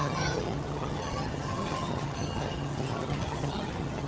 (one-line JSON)
{"title": "Saint Stephens Green, Dublin, Co. Dublin, Ireland - Summer Afternoon, City Park, Central Dublin", "date": "2013-07-18 14:00:00", "description": "City park - rare sunny afternoon in Dublin - people in droves sitting about on the grass.", "latitude": "53.34", "longitude": "-6.26", "altitude": "14", "timezone": "Europe/Dublin"}